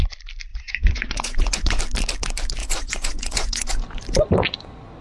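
A baby rabbit nibbling honeycomb close to the microphone: a run of rapid small crackles and crunches that stops suddenly just before the end.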